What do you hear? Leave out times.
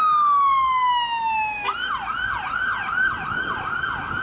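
Street traffic noise.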